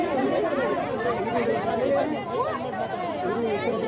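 Several people talking over one another in a crowd, an overlapping babble of voices with no single clear speaker.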